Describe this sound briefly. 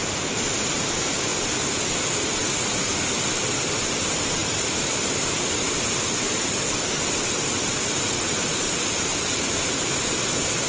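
Small waterfall pouring over a rock ledge into a pool: a steady, unbroken rush of water.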